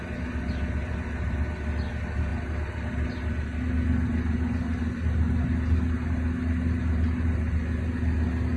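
Boom truck crane's engine running steadily with a low hum while the crane lowers a palletised load, a little louder from about halfway through.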